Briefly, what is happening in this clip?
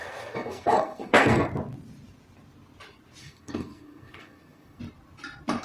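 Table sounds of a meal eaten by hand.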